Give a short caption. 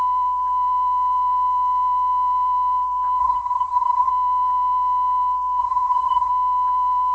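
Steady 1 kHz sine-wave test tone, unbroken.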